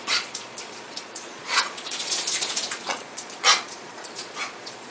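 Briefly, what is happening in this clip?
Two pit bulls moving and playing on a wet tiled floor.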